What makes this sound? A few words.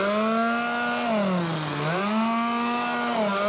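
power tool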